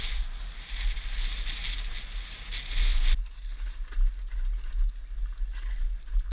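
Wind buffeting the helmet camera's microphone and tyres running over a dusty dirt trail as a downhill mountain bike descends fast, with small rattles and ticks from the bike. The hiss drops off abruptly about three seconds in and builds again near the end.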